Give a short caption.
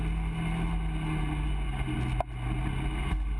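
ATV engine running steadily at trail pace, its pitch dipping as the throttle eases and climbing again a few times.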